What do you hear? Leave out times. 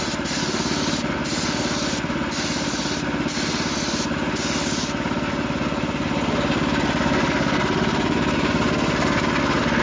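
Air spray gun hissing steadily as paint is sprayed onto a motorcycle wheel, with brief breaks in the hiss as the trigger is let off and pressed again.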